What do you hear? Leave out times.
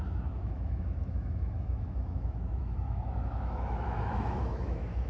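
Union Pacific GE diesel-electric locomotives running as they roll slowly past, a steady low engine rumble.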